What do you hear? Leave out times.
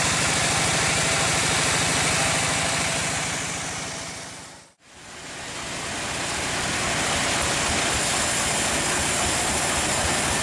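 Large band sawmill running steadily, its band blade cutting through a log.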